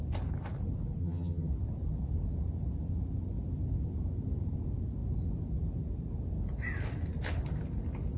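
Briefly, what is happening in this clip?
Insects trilling steadily, a continuous fast-pulsed high buzz, over a louder low steady rumble.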